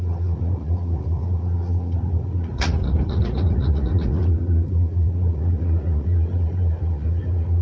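Steady deep rumble of a gondola cabin riding the haul rope of Mexico City's Cablebús Line 1. About two and a half seconds in comes one sharp clack, then a second and a half of fast rattling ticks as the cabin's grip runs over the rollers of a support tower.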